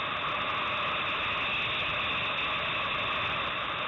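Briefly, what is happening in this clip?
Motorcycle running hard at racetrack speed, heard from an onboard camera: a loud, steady rush of wind and engine noise with little change in pitch.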